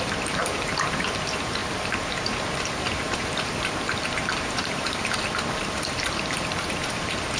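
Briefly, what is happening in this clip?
Ragdoll cat lapping water from a water-dispenser bowl: a long, faint run of small wet ticks.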